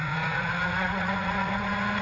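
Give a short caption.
Rotax Max 125cc two-stroke kart engine at race pace. Its pitch falls as the kart slows for each corner and climbs back up along the straights.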